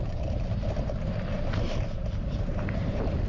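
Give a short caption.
Mountain bike riding fast down a dirt single-track trail: wind rushing over the bike-mounted microphone and knobby tyres rolling over dirt, with scattered rattles and knocks.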